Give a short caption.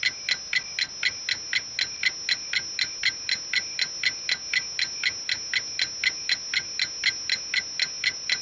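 Clock ticking fast and evenly.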